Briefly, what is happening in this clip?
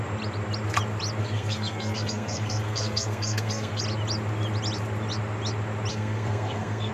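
Newly hatched chicks peeping.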